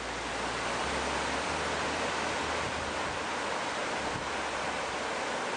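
Waterfall: the steady rush of a tall fall of water onto rock, an even hiss with no breaks.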